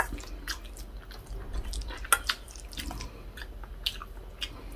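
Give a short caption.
Chewing curry rice close to the microphone, with many short clicks of a metal spoon against a stainless steel bowl as he scoops.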